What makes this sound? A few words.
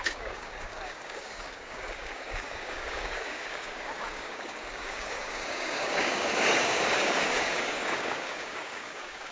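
waves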